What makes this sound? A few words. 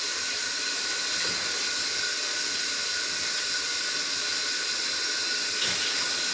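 faucet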